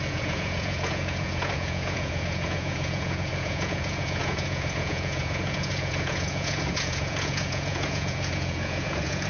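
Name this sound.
tractor engine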